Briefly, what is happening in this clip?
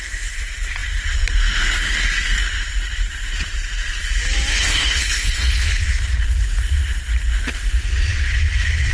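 Steady hiss and scrape of riding downhill over packed snow, swelling and fading, with wind rumbling on the camera's microphone.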